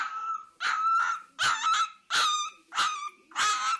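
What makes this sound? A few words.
dog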